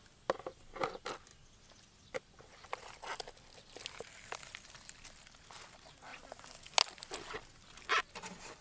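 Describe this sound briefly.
A knife slitting open a plucked poultry carcass and hands pulling it apart in a plastic basin.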